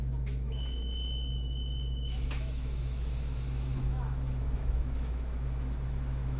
花壇鄉中庄村, Changhua County - In the compartment
In a railway carriage, from Huatan Station to Dacun Station
Huatan Township, Changhua County, Taiwan, 12 May 2016, 14:05